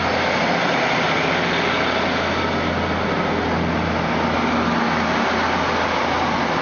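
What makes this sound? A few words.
diesel train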